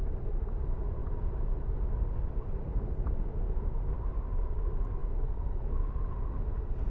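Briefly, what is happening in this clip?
Motorcycle ridden slowly along a paved road: a steady, loud low rumble of engine and road noise.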